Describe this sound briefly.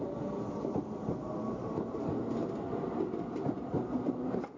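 Keihan electric commuter train pulling away: the motor whine rises in pitch as it accelerates and the wheels click over the rail joints.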